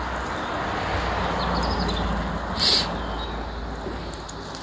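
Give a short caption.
Small hens scratching and pecking in garden soil: a soft, steady rustling of litter.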